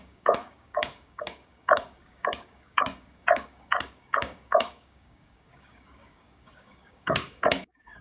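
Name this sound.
cat paw pats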